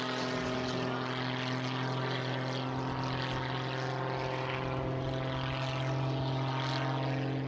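Radio-controlled model aircraft engine running in flight with a loud, steady drone that holds one pitch throughout.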